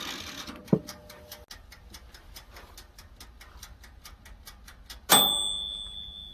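Toaster oven's clockwork timer: the knob is turned with a knock, then the timer ticks rapidly, about six ticks a second, and about four and a half seconds in its bell dings once and rings on as it dies away.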